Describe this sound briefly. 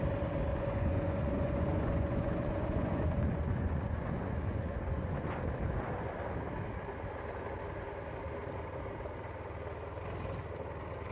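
Motorized bicycle's engine running while riding, fitted with a fibre-packed muffler.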